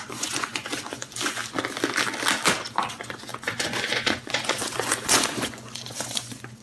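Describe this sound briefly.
A plastic mail bag crinkling and tearing as it is cut with scissors and pulled open by hand.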